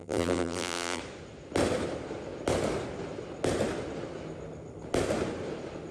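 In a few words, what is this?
fireworks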